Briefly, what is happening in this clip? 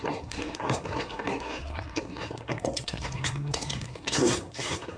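Close-miked eating: loud crunching bites into a breaded, deep-fried snack coated in cheese sauce, with wet chewing in between.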